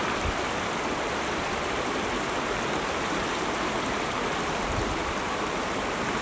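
Shallow stream running over stones: a steady, faint rush of water.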